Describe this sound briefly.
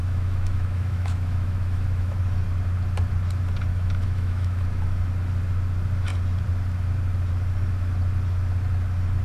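A steady low hum.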